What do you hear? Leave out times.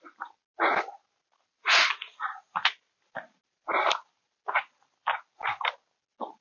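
A runner breathing hard close to a phone microphone during a steep uphill climb.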